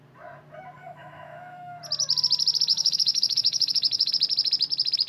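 Caged male minivet (mantenan) singing a loud, very rapid high-pitched trill, about fifteen notes a second, starting about one and a half seconds in and stopping abruptly just before the end. Before it, a rooster crows faintly in the background.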